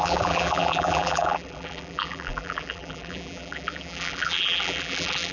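Coffee machine running as coffee streams into a ceramic mug, a steady hum with splashing that cuts off abruptly a little under one and a half seconds in. After that comes a faint trickle of milk being poured into the mug, with a few light clicks.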